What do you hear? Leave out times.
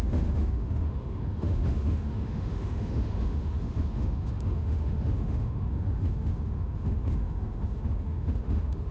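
Car cabin noise while driving: a steady low rumble of road and engine heard from inside the car.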